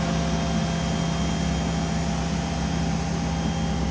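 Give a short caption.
Okuma Spaceturn LB3000-EXMYC CNC lathe spindle running at a steady 4,000 RPM with a high multi-tone whine over a steady machine hum.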